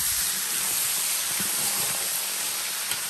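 Guinea fowl pieces with chopped tomato and onion sizzling in a large pan, giving a steady frying hiss.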